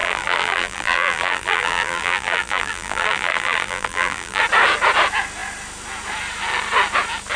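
King penguin colony: many birds calling over one another in a continuous din of short, honking calls, easing slightly a little past the middle.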